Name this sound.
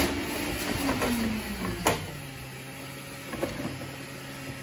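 garbage truck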